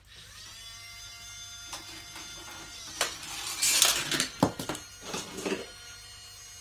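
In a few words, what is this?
toy car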